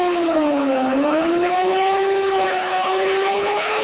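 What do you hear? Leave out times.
Sport motorcycle engine held at high revs while its rear tyre spins in a burnout.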